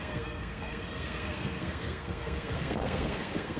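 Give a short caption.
Freight train of tank cars rolling past close by: steady rumble and clatter of steel wheels on the rails, with scattered clacks over rail joints, rising and falling in loudness as the cars go by.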